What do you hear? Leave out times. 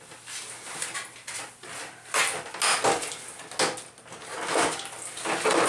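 Irregular plastic clicks, knocks and scrapes as the front panel and casing of a split-type aircon indoor unit are handled and worked on.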